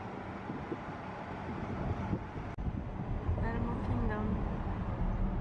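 Steady road and wind noise inside a moving car. A sharp click about halfway through, after which the low rumble of the car grows louder.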